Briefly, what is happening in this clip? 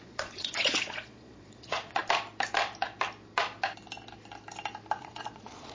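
Glass jars, a measuring spoon and metal measuring cups clinking and knocking on a wooden counter as baking ingredients are measured out, in scattered clusters of sharp taps, over a faint steady hum.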